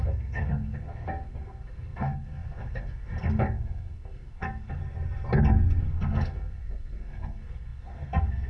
Juodkrante, Lithuania, rusty wire
Rusty barbed wire found at abandoned buildings. Contact microphones
20 July 2022, 14:05